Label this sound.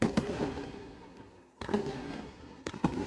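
firework cake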